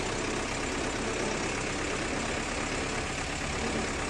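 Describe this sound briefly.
HMT 5911 tractor's diesel engine running.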